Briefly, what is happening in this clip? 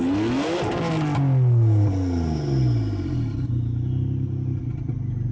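Dodge Stealth twin-turbo V6 running through an exhaust cutout: it idles steadily.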